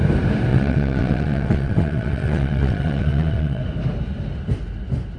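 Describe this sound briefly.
Sotetsu 11000 series ten-car electric train approaching and running past close by, its wheels clattering over the rails.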